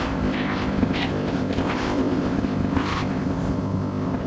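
Dirt bike engine ridden up a dirt trail, heard up close from the bike itself, its pitch rising and falling with the throttle.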